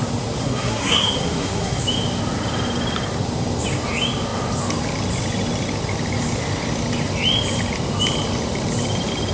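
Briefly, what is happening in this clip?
Woodland ambience.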